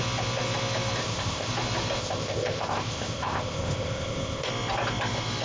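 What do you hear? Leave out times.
Hand-cranked pasta machine turning slowly as plasticine clay is rolled through its steel rollers: faint, rapid ticking from the crank and gears.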